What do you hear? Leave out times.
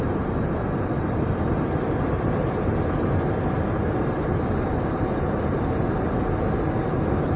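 Steady rushing flight noise inside the cockpit of an Embraer E175 airliner on approach, with a few faint steady tones over it and no change.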